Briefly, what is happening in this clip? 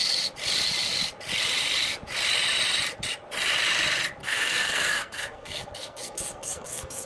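Wood lathe spinning a wooden vase blank while a hand tool cuts its surface: a steady scraping hiss over the motor's hum, broken by many short gaps where the tool comes off the wood.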